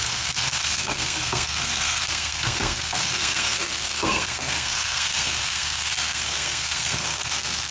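Fried rice sizzling in a nonstick wok while a spatula stirs and tosses it. A steady hiss runs underneath, with scattered scrapes and taps of the spatula against the pan.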